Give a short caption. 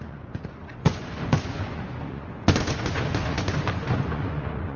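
Castillo fireworks display going off.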